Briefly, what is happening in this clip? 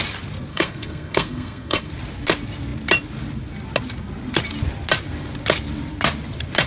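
Machete blade chopping into the woody stem of a small tree.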